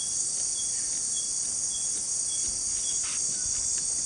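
Rainforest insect chorus: a steady, high-pitched shrill drone, with a short high note repeating a little under twice a second.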